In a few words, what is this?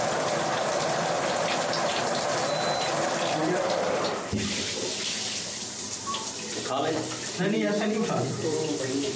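shower spray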